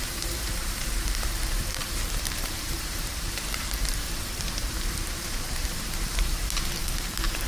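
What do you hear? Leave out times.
Bacon frying.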